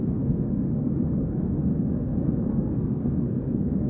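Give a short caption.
Steady low rush of cabin noise inside an Embraer 145 in flight, from its rear-mounted turbofan engines and the airflow over the fuselage.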